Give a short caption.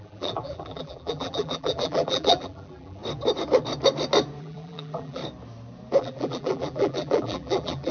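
A thin saw blade is drawn back and forth through the hard shell of a green calabash gourd, cutting a lid round its top.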